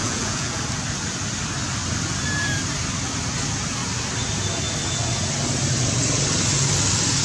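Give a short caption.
Steady, loud rushing background noise, heaviest in the low range, with no clear separate events.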